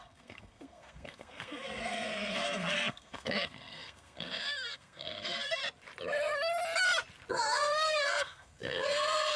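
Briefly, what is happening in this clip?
Young pig squealing while it is held and carried.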